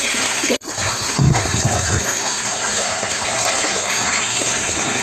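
Garden hose running water into a soil furrow, a steady gushing splash. A brief dropout comes just under a second in, and a low rumble is heard about one and a half seconds in.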